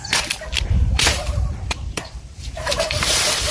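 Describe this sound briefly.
Machete chopping and trimming a forked wooden branch: irregular sharp chops on the wood, with a few much louder strikes.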